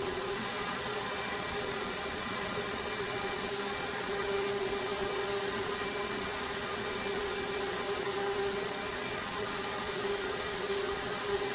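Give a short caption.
Hurricane vacuum pump (Black Box Vacuum Solutions) switched on.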